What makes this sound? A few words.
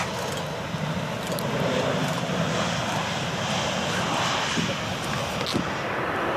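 jet engine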